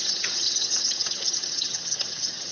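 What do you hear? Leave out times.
Chana dal bhaji batter deep-frying in hot oil.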